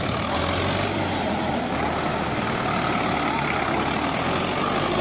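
ACE tractor's diesel engine running steadily at low speed.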